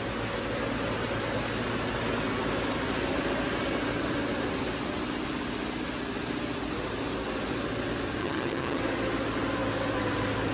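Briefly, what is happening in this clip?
Diesel engine of heavy earthmoving machinery running steadily, its pitch drifting slightly up and down over a steady mechanical noise.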